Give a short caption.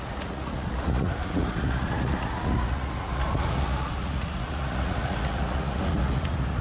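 Street traffic: a steady mix of passing vehicles, with wind buffeting the microphone.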